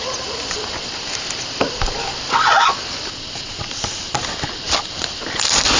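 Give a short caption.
Scattered clicks and snaps of garden shears cutting black plastic irrigation tubing and the tubing being handled.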